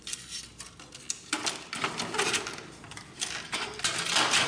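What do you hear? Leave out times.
Plastic parts of a Canon inkjet printer being handled and fitted together: the control panel's plastic housing knocking, scraping and clicking against the printer body in irregular bursts.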